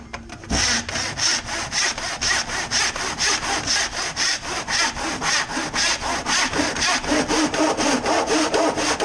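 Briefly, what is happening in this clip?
Millers Falls 28-inch miter box saw, recently sharpened, cutting a wooden board to length by hand.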